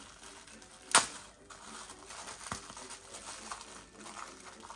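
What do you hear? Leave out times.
Rustling and crinkling of wrapping as wrapped jewelry pieces are unpacked and handled.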